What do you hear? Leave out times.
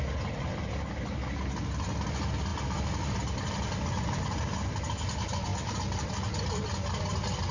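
V8 exhausts of classic American muscle cars idling and moving at low speed, loud and steady with most of the sound low and deep, including the big-block of a Chevelle SS 396 heard from behind its tailpipes.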